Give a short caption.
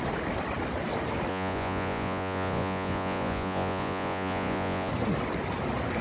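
Shallow muddy floodwater running steadily over a dirt road, heard close to the surface, with hands splashing in it as they feel for crabs.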